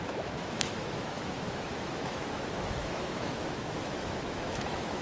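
Steady, even outdoor noise hiss with one sharp click about half a second in.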